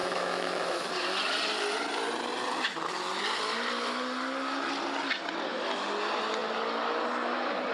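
Drag-racing Chevrolet Chevette's four-cylinder engine held at high revs on the start line, then launching about three seconds in. After the launch the pitch climbs through the gear, breaks sharply at a gear shift about two and a half seconds later, and climbs again.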